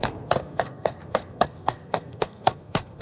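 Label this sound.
hammer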